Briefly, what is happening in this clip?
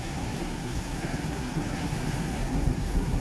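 Sea waves breaking on rocks.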